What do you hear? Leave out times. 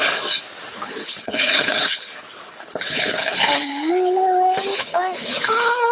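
Grain being raked and swept across a concrete drying floor: repeated short scraping rattles.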